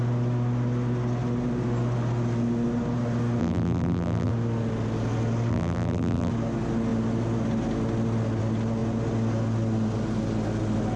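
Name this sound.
lawn mower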